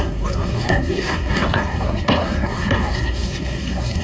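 Large knife chopping a tuna loin into cubes on a wooden chopping block: five sharp strikes, the three loudest in the second half, about half a second apart.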